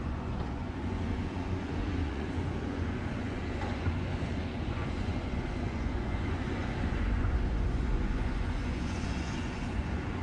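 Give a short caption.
Heavy earthmoving machinery working: the diesel engines of a crawler bulldozer and excavators running in a steady, loud drone.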